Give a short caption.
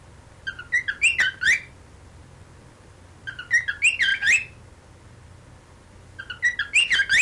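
Cockatiel singing: one short chirp.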